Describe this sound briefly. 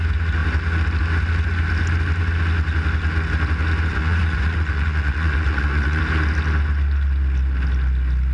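Arctic Cat snowmobile engine running at steady trail-cruising speed, recorded from the sled itself, with a steady high whine over the engine note.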